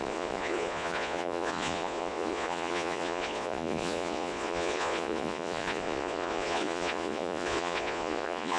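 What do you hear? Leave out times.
A steady rush of running water and wind by a river, with many small irregular clicks and rustles through it.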